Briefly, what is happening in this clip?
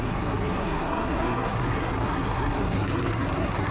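Heavy machine's diesel engine running steadily at an even speed.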